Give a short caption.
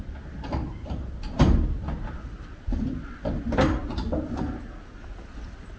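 A corrugated sheet-metal gate being unlocked and worked by hand: scattered knocks and rattles of the latch and metal panels.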